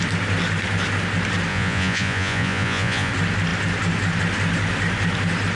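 A person eating by hand: chewing with a few short, sharp wet mouth smacks, the loudest just after the start and another about two seconds in, over a steady low hum.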